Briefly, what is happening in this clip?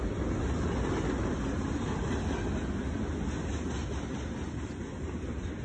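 Freight cars of a Norfolk Southern mixed freight train, tank cars and autoracks, rolling past steadily: a constant rumble of steel wheels on rail with clickety-clack over the rail joints.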